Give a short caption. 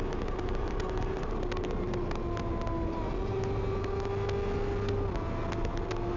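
Motorcycle engine running steadily at cruising revs.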